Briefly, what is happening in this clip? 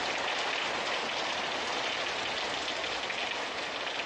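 Steady rain falling on grass and splashing into a muddy puddle, a dense, even hiss.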